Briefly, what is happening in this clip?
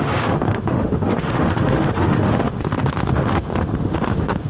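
Heavy, gusty wind buffeting on the microphone of a phone carried on a moving motorcycle, over the bike's engine and road noise.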